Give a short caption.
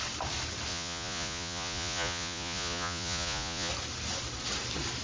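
A silicone spatula stirring browned ground meat into thick tomato sauce in a ceramic slow-cooker crock: soft wet stirring with small scrapes and clicks against the pot.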